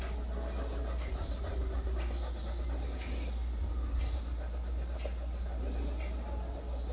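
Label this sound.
paintbrush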